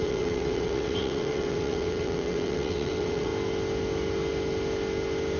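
Steady low hum with faint hiss, unchanging throughout; no distinct handling sounds stand out.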